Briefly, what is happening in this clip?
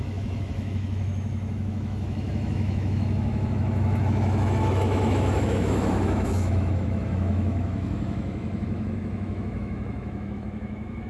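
CrossCountry High Speed Train with Class 43 diesel power cars running past.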